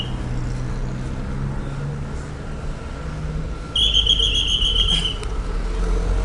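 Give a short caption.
Road and wind rumble from a moving bicycle.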